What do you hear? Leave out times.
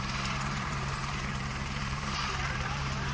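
A steady, low engine drone with a constant hum and a fast low pulsing beneath it, with crowd voices chattering over it.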